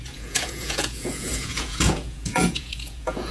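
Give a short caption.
Router's circuit board and plastic case being handled: scattered, irregular clicks and knocks.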